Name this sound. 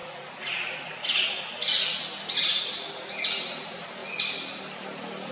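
animal call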